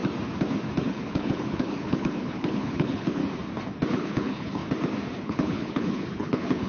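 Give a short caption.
Fireworks and firecrackers crackling in a dense, unbroken stream of rapid pops.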